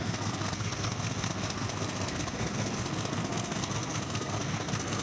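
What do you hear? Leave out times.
British Rail Class 50 diesel locomotive working under power.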